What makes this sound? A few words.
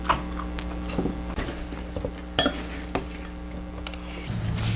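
spoon and bowl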